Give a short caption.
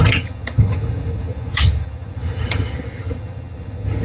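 Clicks and knocks of a vintage folding pocket knife with brass bolsters being handled and closed.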